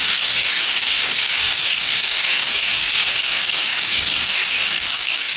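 Audience applauding steadily, beginning to fade at the very end.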